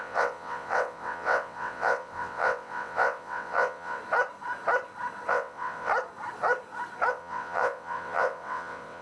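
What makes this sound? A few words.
dog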